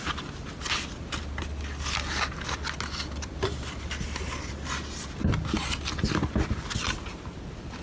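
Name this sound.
notebook pages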